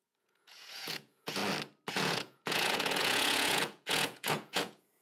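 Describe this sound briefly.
Cordless drill driving small wood screws through a jar lid into a wooden block.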